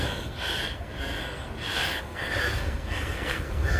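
A hiker breathing hard and fast, close to the microphone, about two breaths a second, over a low rumble.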